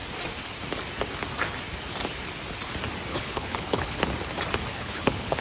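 Steady rain, an even hiss with heavy drops tapping sharply and irregularly close by.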